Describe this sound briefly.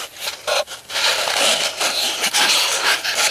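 Dry corn stalks and leaves crackling and scraping right against the camera as someone pushes through them.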